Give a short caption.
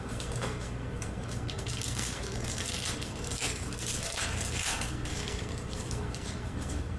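A foil trading-card pack being torn open and crinkled by hand, with cardboard card boxes handled.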